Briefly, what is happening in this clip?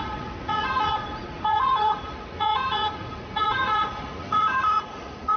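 Emergency vehicle sirens, one after another, over traffic noise. First comes a short siren gliding up and down.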